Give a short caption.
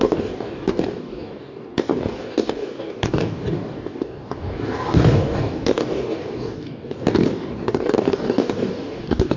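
A fireworks display.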